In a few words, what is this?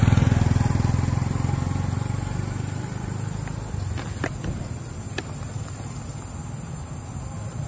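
vehicle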